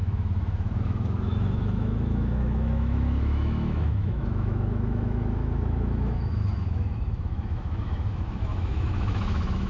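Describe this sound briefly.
An auto rickshaw's engine runs under way, its drone rising and falling as it speeds up and slows through traffic, heard from inside the open cabin. Vehicle horns toot several times.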